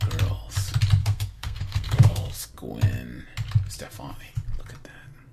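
Typing on a computer keyboard: a quick run of key clicks as a search query is entered, with a few low vocal sounds from the typist in between. The typing stops shortly before the end.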